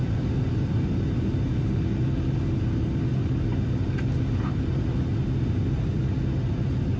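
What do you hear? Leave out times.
Cabin noise of a Boeing 757-200 on its takeoff roll, heard from a window seat over the wing: the engines' steady, loud rumble and rush as the aircraft speeds down the runway.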